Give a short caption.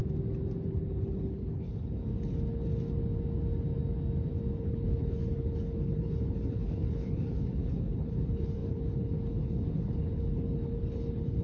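Airbus A321neo cabin in flight: the steady rush and rumble of air and the Pratt & Whitney PW1133G geared turbofan engines.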